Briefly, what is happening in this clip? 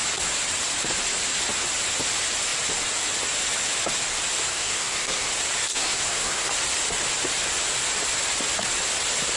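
Tropical forest ambience: a steady hiss with a constant high insect buzz.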